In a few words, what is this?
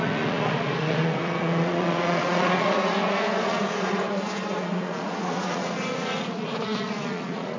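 race cars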